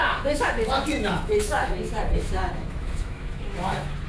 in the Park, Traffic Sound, Hot weather, A group of tourists being brewed coffee and a chat
Suao Township, Yilan County, Taiwan, 28 July